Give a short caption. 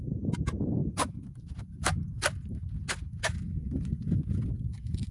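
A green bamboo pole being split lengthwise by hand.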